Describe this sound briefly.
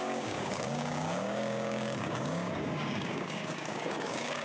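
Mega truck engine racing at high throttle.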